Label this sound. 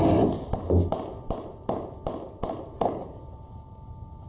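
knocks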